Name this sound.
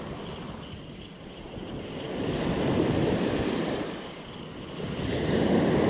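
ocean waves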